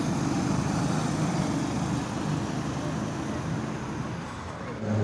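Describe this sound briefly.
Go-kart engines running on the track, a steady engine hum.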